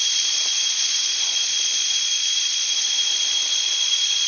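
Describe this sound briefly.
Angle grinder grinding the shoulder of a hardened bearing-steel tool blank clamped in a vise: a steady high whine over a grinding hiss. A sharp knock comes just before the grinder starts.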